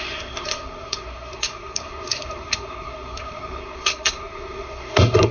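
Small clicks and crinkles of a strip of adhesive tape being torn off and handled, with a brief tearing sound at the start and a louder knock near the end.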